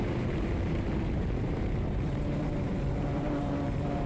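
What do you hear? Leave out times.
Twin-cylinder 250cc two-stroke superkart engine, very loud from the driver's seat.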